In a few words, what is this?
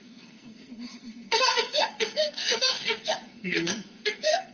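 laughter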